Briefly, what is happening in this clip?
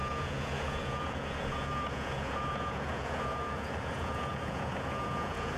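Diesel dump truck engines running steadily as the trucks tip soil.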